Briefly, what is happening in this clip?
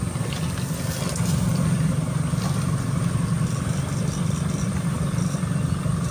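Backpack battery electrofishing rig buzzing steadily while its pole electrodes are swept through the water, with a faint constant high whine over the buzz.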